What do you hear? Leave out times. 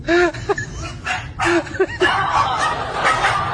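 Human laughter.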